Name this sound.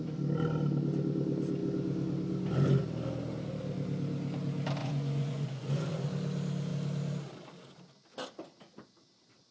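car engine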